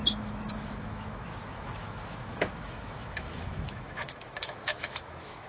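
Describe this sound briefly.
Light metallic clicks, taps and small squeaks of a compression tester hose being fitted into a spark plug hole and its gauge coupled on.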